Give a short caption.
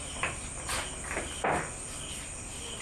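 Pool balls clacking sharply against each other as they are gathered and racked on the table.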